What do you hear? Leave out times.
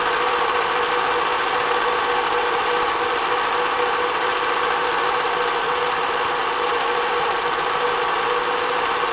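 Cine film projector running: a steady mechanical whirr with a constant hum and hiss that does not change.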